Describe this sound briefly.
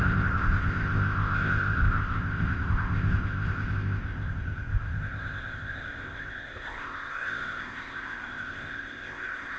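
Snowmobile engine running at speed, its pitch rising and falling as the throttle changes, under a steady high whine.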